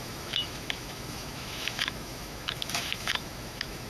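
A handful of short, sharp clicks and ticks, about eight in four seconds and irregularly spaced, over quiet room tone.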